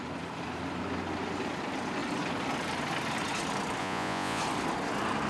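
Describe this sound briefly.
Garbage truck's engine running as it drives slowly up and past, growing steadily louder as it approaches.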